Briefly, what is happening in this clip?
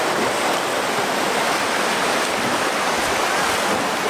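Whitewater rapids rushing and splashing around a rowed drift boat as it runs down through them, a steady loud roar of broken water.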